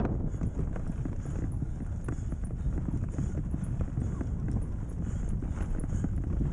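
Mountain bike ridden over a rough dirt forest trail: the tyres rumble and the bike rattles with a constant stream of small knocks and clicks over bumps and roots.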